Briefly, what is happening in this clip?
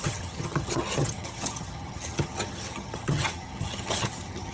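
Packaging being unwrapped by hand: paper and cardboard crinkling and rustling, with tearing of packing tape, in irregular rustles and sharp clicks.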